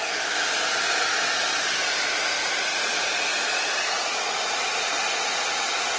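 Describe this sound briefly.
A Hot Tools Turbo Ceramic hair dryer runs on high heat, blowing steadily onto a canvas to melt crayon wax.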